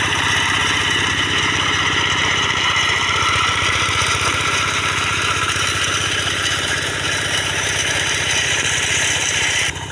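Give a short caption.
Engine of a walk-behind hand tractor running steadily while tilling the soil at a distance.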